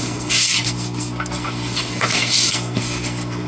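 A bone folder rubbed along the folds of cardstock to crease the score lines, with two short rubbing strokes about two seconds apart and a light tap between them, over a steady low hum.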